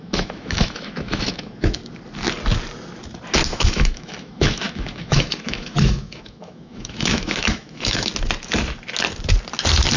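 Chippewa logger boots stomping on toy cars again and again: irregular heavy thuds mixed with the cracking and snapping of the toys breaking underfoot.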